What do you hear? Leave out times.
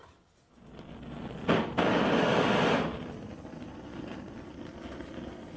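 Small scattered clicks and taps of a metal clamping jig being fitted onto a rolled copper boiler tube.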